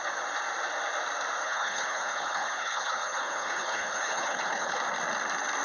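Model train running on its track: a steady whirring rattle from the locomotive's electric motor and the wheels on the rails, growing louder about four and a half seconds in as the train comes close.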